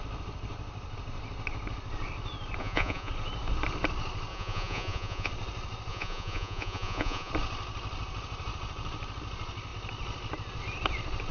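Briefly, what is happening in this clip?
Motorcycle engine running at low road speed with wind noise on the camera microphone.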